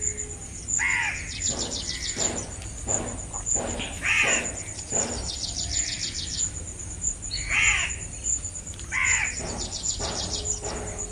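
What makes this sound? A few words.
birds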